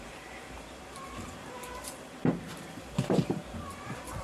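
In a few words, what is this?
knock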